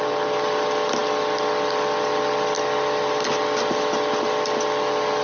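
Light, scattered clicks and taps of thin laser-cut wooden panels being handled and set down on a cutting mat, about half a dozen, the sharpest about half a second in. A steady background hum runs underneath.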